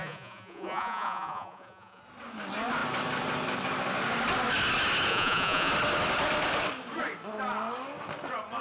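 A drag car's engine revving hard at the start line, its pitch sweeping up and down with its tires squealing in a smoky burnout, then a long stretch at full throttle as it launches. About two-thirds of the way in, the car noise drops away and voices take over.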